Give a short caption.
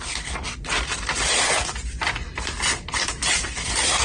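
The margins being torn off a book page: three short paper rips.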